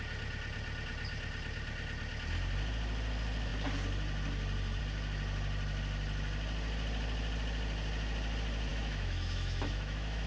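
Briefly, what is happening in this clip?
Clattering knocks.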